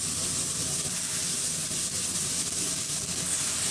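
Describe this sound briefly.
Food sizzling on a hot, oiled flat-top griddle as burger buns toast and beef patties are smashed, a continuous frying hiss over a steady low hum.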